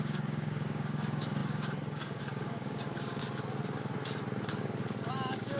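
Small gasoline engine of a go-kart-style amusement-park ride car running steadily under throttle, a low steady drone heard from the seat, with light rattles from the car. A short voice is heard near the end.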